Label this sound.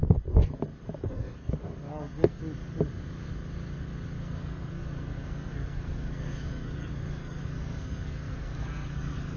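boat motor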